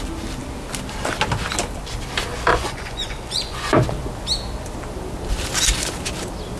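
Wooden compost box lid and slatted pine panels knocking and tapping as the box is handled, with one louder knock about four seconds in and a rustle near the end. A small bird chirps a few times.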